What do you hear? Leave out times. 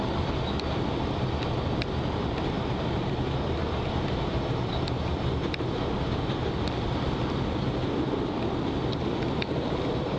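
PATH rapid-transit train running through a tunnel, heard from inside the car: a loud, steady rumble of wheels on rail.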